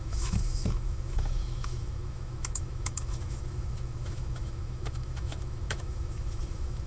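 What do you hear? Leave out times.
Scattered light clicks and taps of hands handling things on a desk.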